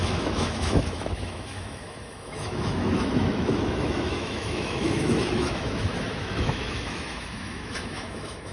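Double-stack intermodal well cars rolling past, with their steel wheels running on the rails and a few sharp knocks as they cross rail joints. The noise dips briefly about one and a half seconds in, then swells again.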